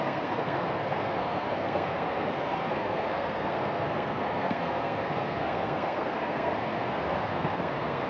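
Steady rain falling outdoors: an even, unbroken hiss with no separate drops or other events standing out.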